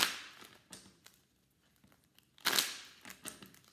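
A tarot deck being riffle-shuffled: two short rattling bursts of cards, the first just after the start and the second about two and a half seconds in, with light clicks of the cards between them.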